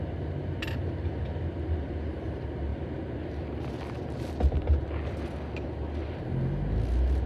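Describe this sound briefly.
Car cabin noise from inside a moving car: a steady low road-and-engine rumble.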